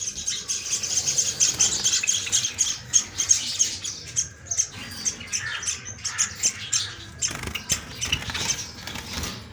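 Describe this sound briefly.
Java sparrows in aviary cages chirping.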